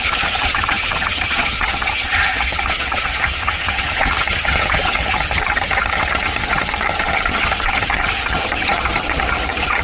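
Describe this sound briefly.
Mountain bike tyres rolling over packed snow: a continuous fine crackling hiss, with a low rumble underneath.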